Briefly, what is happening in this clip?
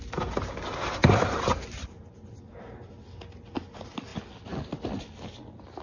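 Disposable non-latex glove crinkling and rustling as it is handled and pulled onto a hand.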